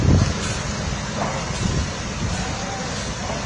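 Wind buffeting the microphone: an uneven low noise, with a stronger gust at the very start.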